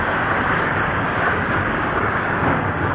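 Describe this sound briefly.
Wind buffeting the microphone over rushing water.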